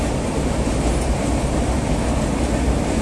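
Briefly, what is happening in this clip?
Train running across a long bridge, heard from inside the carriage: a steady rumble of wheels on the rails.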